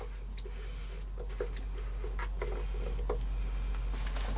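Cover of a boat's air-conditioning raw-water strainer being unscrewed and lifted off by hand: scattered small clicks and a few faint squeaks from the threads and housing, over a low steady hum.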